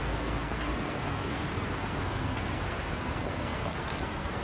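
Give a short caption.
Steady rushing of a river, with a few scattered sharp crackles and pops from a wood bonfire heard through it.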